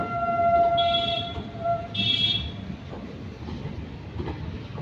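Train horn sounding one steady note for about two seconds, with two short, higher-pitched blasts at about one and two seconds in, over the steady rumble of the moving train.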